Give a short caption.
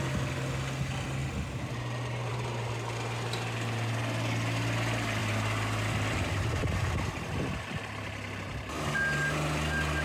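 Club Car Carryall 1700 utility vehicle's Kubota diesel engine running as it is driven, its pitch rising and falling with the throttle.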